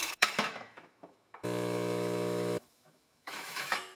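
Automatic bean-to-cup espresso machine: coffee beans rattle into the hopper, a few clicks follow, then the machine's motor hums steadily for about a second. Near the end comes a short hiss of coffee pouring into the cup.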